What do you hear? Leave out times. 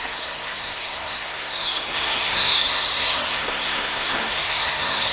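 Wild outdoor ambience.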